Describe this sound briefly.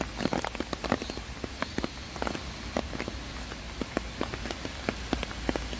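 Steady rain with many close, separate drops dripping and spattering.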